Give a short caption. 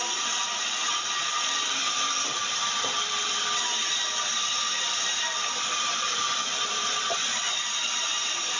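Sawmill band saw running steadily while its blade rips small sengon (albizia) logs into boards: a continuous hissing cut with a high whine.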